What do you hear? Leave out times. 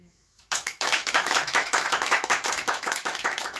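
A man's held sung note ends a moment in.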